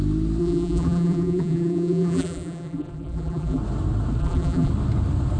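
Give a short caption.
Vauxhall Astra VXR's turbocharged four-cylinder petrol engine pulling through the gears, heard from inside the car: the revs climb in several pulls, each dropping at an upshift, with steadier running in between.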